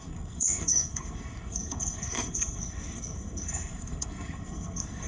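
A sharp click near the start, then a small bird chirping over and over in high, thin, wavering notes.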